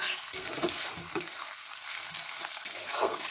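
Pigeon meat and onions frying and sizzling in a metal wok while a metal spatula stirs them, scraping the pan in quick, irregular strokes.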